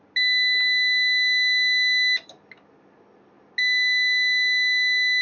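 UPS alarm buzzer giving two long steady beeps of about two seconds each, while the UPS runs from a 24 V bench supply in place of its batteries. The owner takes this as a sign the supply needs more capacitance. A faint steady hum runs underneath.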